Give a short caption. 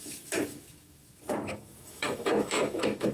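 A die being worked by hand to cut an M12 thread on a steel rod held in a stopped lathe's chuck.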